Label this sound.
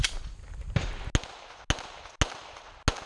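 pistol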